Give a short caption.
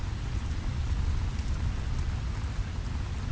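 Steady rain with a constant low rumble underneath and faint scattered drop ticks.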